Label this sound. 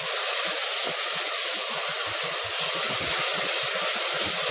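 frying meat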